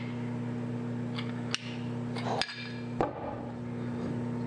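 Two-piece metal lure injection mould being opened and handled: about half a dozen sharp metallic clicks and clacks as the halves come apart, over a steady low hum. The plastisol inside is still hot.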